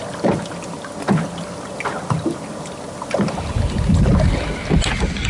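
Scattered light knocks and taps on a fishing boat, with water around the hull. About two-thirds in, a low rumble of wind on the microphone comes in, and there are two sharp clicks near the end.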